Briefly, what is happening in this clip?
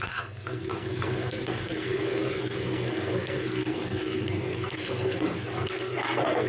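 Finely chopped garlic frying in hot ghee in a small steel tadka pan.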